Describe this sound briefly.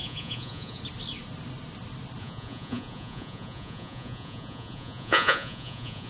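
Chopped onion and garlic frying in oil and butter in a pot, a steady sizzle, while a spatula stirs and scrapes against the pot in runs of quick strokes and clicks.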